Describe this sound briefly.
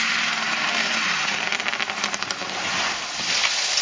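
Rally car engine noise and tyres on gravel.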